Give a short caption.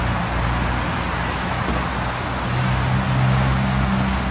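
Steady high-pitched insect chorus.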